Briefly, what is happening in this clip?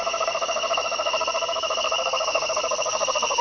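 Night-time subtropical forest insects keeping up a steady high-pitched chorus.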